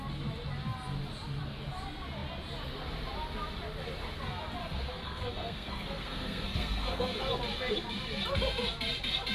Walking in the shopping street, Various store sounds, Traffic sound